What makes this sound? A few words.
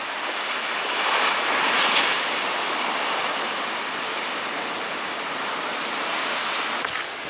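ocean waves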